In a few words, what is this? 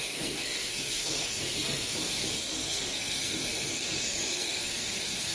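gas venting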